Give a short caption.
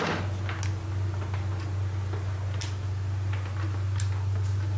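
Plastic chainsaw air filter parts and a screwdriver being handled at a workbench.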